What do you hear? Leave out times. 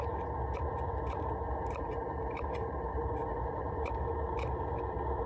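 Small birds chirping in quick runs of short high notes over a steady low background noise.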